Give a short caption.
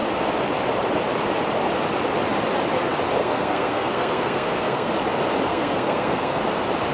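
Fast mountain stream rushing and splashing over boulders and stones: a steady, loud rush of water.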